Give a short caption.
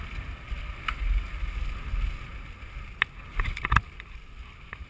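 Mountain bike riding down a rough, rocky dirt trail: a steady low rumble of tyres on the ground.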